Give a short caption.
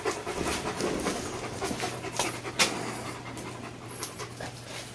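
Large white dog panting steadily close by.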